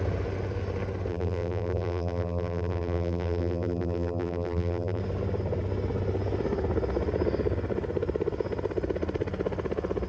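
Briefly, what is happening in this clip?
Sikorsky helicopter hovering with a load slung on a long line: a loud, steady rotor and engine drone.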